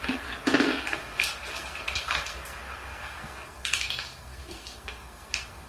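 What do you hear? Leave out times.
Hard plastic pet toys knocking and clicking on a tile floor as a parrot plays with them: scattered light clicks.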